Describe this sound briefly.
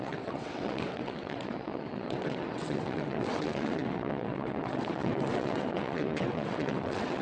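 Many fireworks and firecrackers going off across a city at once: a dense, continuous run of bangs, pops and crackles, some near and some distant, with no pause.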